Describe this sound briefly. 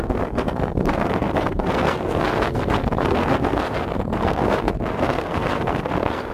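Wind blowing across the microphone: a loud, steady rushing rumble that rises and falls in small gusts.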